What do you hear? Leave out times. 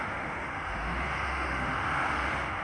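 John Deere 6620 tractor's six-cylinder diesel engine working steadily under load as it pulls a three-furrow mouldboard plough, its low drone shifting slightly in pitch, with a steady rushing hiss over it.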